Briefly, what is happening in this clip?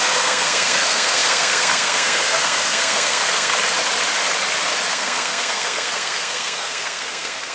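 Small forest stream splashing over rocks in a little cascade.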